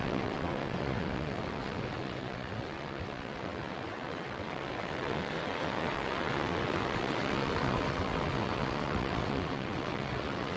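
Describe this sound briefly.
Sea waves breaking and washing over a rocky shore.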